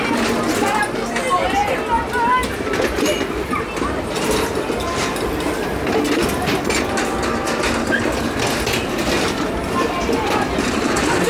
I asked myself during the race : how to explain with sound this is here an enormous four wheels race ? Not easy... I took the idea to record the wheels, jumping a small metallic gutter. That's probably the best way... So its wheels wheels wheels wheels ... and at the end, a small accident.
Mons, Belgium